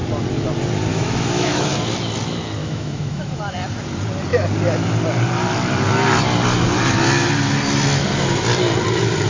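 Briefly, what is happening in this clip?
Several small dirt-bike engines racing around a dirt flat track, their pitch rising and falling again and again as the riders throttle through the corners.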